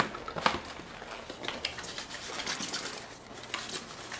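Cardboard packaging being handled: a few sharp knocks as the box is lifted, then rustling and scraping of cardboard and paper.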